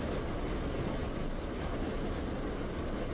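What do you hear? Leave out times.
A car driving at road speed: a steady low rumble of tyre and road noise, with a few brief whooshes along the way.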